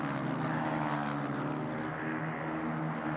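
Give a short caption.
A pack of KTM 690 Duke single-cylinder race bikes running together, several engines heard at once, their pitch rising and falling as the riders shift gears, brake and accelerate.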